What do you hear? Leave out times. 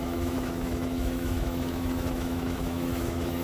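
Johnson 225 outboard motor running at a steady cruising speed, its engine note holding one pitch, with water rushing past the hull and an uneven low rumble of wind on the microphone.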